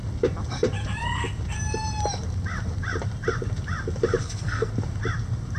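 Rooster crowing once about half a second in, the crow ending on a long held note. It is followed by a steady run of short, repeated bird calls, about three a second, with scattered sharp taps over a low steady hiss.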